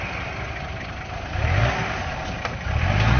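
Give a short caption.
UAZ off-road 4x4's engine revving under load as it crawls through mud.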